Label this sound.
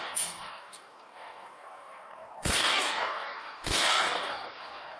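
rifle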